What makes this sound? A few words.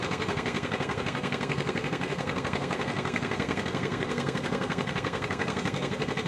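tractor engine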